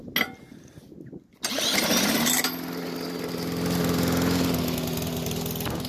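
A push mower's engine being spun over with a drill on the flywheel: it catches within about a second of the drill starting. It then runs steadily, growing a little louder near the end.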